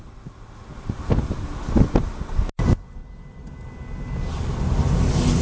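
Road and engine noise heard from inside a car crawling in slow traffic: a low rumble that eases off to a quieter stretch in the middle and builds again toward the end. The sound cuts out completely twice for an instant.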